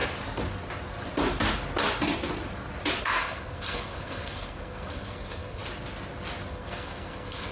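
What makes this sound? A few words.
kitchen items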